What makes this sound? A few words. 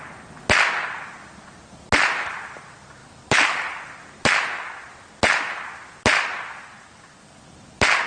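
rifle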